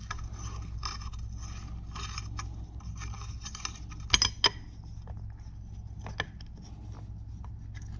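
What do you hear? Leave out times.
Hex key working the screws that hold the top rail onto a rifle receiver: faint metal scraping and ticking.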